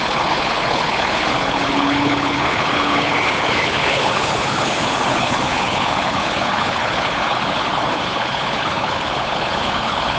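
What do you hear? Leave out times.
Heavy DAF XF lorry's diesel engine running as it pulls a low-loader slowly along the street.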